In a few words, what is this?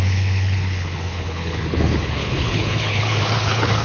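car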